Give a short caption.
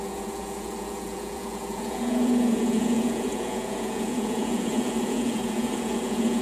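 Metal lathe running while a 5.5 mm twist drill in the tailstock chuck is fed into the spinning workpiece, drilling a hole.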